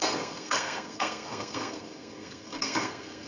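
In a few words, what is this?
stirring spoon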